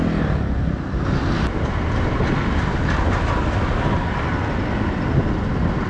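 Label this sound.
motorcycle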